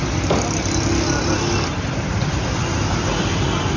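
Steady low rumble of motor vehicles, with a sharp knock about half a second in and a fainter one near the end.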